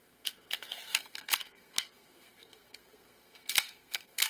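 Sharp metallic clicks and clacks of a Browning Hi-Power replica model gun's mechanism being worked by hand. The clicks come in a quick cluster about half a second in, one more a moment later, and another cluster near the end.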